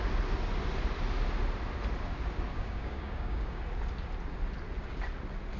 Brussels, Rue Dejoncker, demonstration
PCM-M10, SP-TFB-2, binaural.
13 February 2012, 09:23